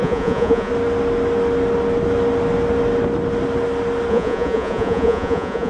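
Cruise ship's machinery running on deck: a steady hum with one held note over a constant rush of noise.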